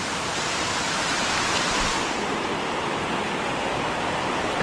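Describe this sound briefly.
Steady rush of flowing water from a mountain creek.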